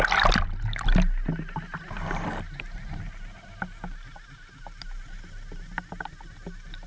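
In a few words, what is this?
water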